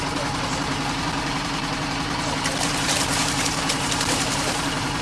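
A fishing boat's engine running steadily with an even low drone. About two and a half seconds in, a hooked fish splashes and thrashes at the surface beside the boat.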